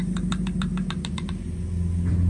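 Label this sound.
engine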